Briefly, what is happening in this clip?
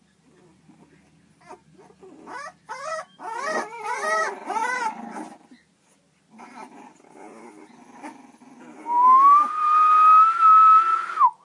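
A litter of Staffordshire Bull Terrier puppies whining and whimpering, many short high cries tumbling over one another, with a few pauses.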